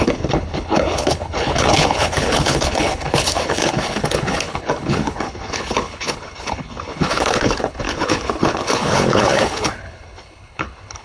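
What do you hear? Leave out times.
Cardboard and clear plastic blister packaging of a trading-card pin collection box being torn open and pulled apart: tearing card, crinkling plastic and sharp crackles.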